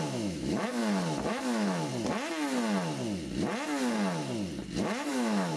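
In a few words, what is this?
motorcycle engine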